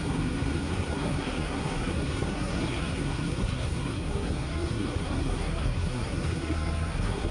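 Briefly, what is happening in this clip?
A large wok of hot oil deep-frying stuffed tofu, bubbling and sizzling steadily, over a steady low rumble like street traffic.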